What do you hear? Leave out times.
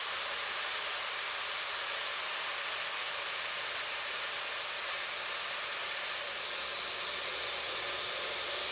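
Natural gas venting from the pipework of a vertical Marcellus gas well: a steady hiss with no break.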